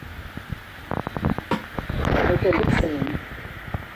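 A quick run of light taps or clicks lasting under a second, then a sharper click followed by a brief wordless voice sound.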